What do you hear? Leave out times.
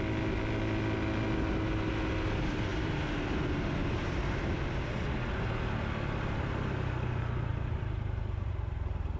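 Honda Super Cub C125's single-cylinder four-stroke engine running under way, with road noise.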